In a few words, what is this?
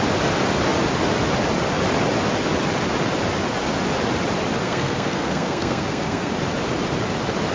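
jet engine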